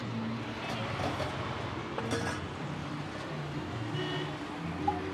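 Street traffic with a motor vehicle engine running steadily, a few light metal clinks of steel tumblers, and a short high beep about four seconds in.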